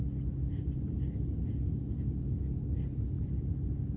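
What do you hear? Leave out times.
A steady low rumble carrying a constant low hum.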